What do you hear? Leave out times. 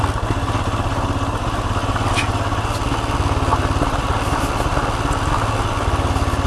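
Royal Enfield Himalayan's single-cylinder engine running steadily under way.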